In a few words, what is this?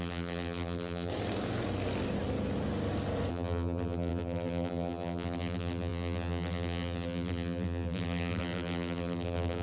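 car engine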